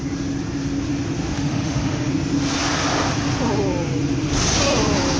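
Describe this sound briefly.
A ship's steady engine hum and rushing wind on deck as a ferry pitches through a storm.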